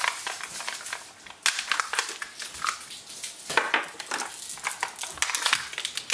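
Stiff clear plastic packaging crackling and clicking irregularly as ink cartridges are handled and worked out of their plastic cases.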